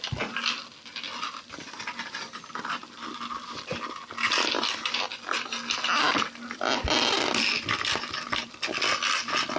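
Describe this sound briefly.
Plastic rustling, scraping and light knocks as a KUOKEL full-face snorkel mask and its plastic wrapping are handled. The noise comes and goes irregularly.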